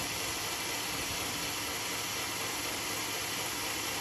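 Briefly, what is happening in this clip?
Homemade band sawmill running with a steady, unchanging whirring hiss.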